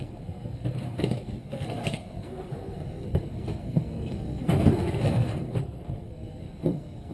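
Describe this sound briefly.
Alpine-coaster bobsled sled rolling fast down its steel rails.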